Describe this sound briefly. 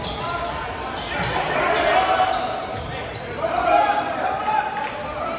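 A basketball game in an echoing gym.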